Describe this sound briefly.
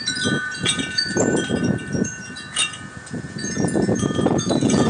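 Wind chimes ringing and tinkling in the wind.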